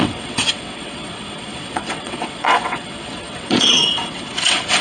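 Hands working a crochet-covered cardboard wreath form: a handful of short rubs and taps as yarn tails are tucked into the stitches, the loudest about three to four seconds in.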